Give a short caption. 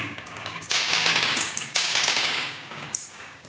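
Green marbles rolling along grooves in a fibreboard board and clicking against one another as they pile up against a wooden block.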